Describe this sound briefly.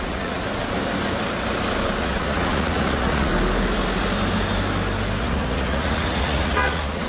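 A convoy of vans and SUVs driving past with a steady low engine rumble.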